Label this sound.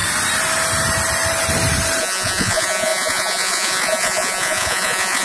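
paint sprayer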